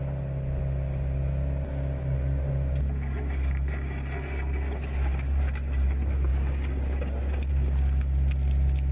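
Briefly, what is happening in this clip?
Compact excavator's diesel engine running steadily while it digs.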